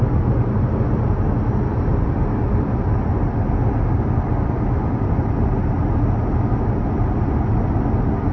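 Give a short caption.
Steady rushing cabin noise of an airliner in flight, heaviest in the low range.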